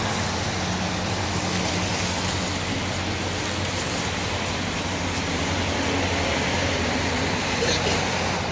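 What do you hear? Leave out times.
Steady low hum of a vehicle engine idling in stopped traffic.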